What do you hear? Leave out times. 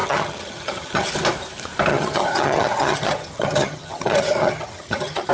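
A wooden spatula stirring a thickening milk-and-broccoli mixture in a stainless steel saucepan.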